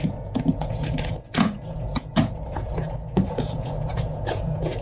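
Cardboard retail box of an Elgato WAVE:3 microphone being opened by hand: irregular taps, clicks and scraping as the flaps are lifted and pulled open.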